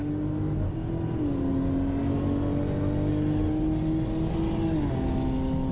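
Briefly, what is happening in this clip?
Car engine pulling hard at full throttle.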